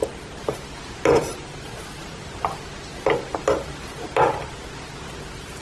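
Metal spoon knocking against a plastic rice-cube mold as sushi rice is spooned in and pushed off into it: about seven short, sharp clicks at uneven intervals.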